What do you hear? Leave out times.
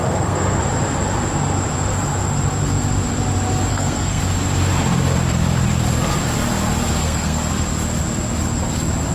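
Steady high-pitched insect drone from the forest.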